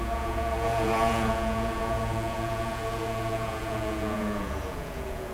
VILLAGE AFTERNOON AMBIENCE
Quiet afternoon atmosphere in the small village
afternoon, ambience, country, countryside, field-recording, moped, rural, village